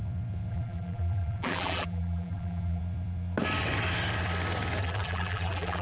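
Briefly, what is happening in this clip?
Hovering helicopter running steadily, its rotor and engine giving a constant low drone during a hoist lift.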